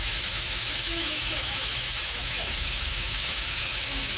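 Chicken tenders frying in oil in a skillet: a steady sizzle.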